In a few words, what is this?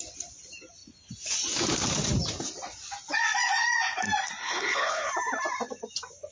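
rooster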